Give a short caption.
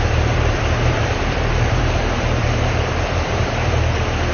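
Steady rushing of creek water.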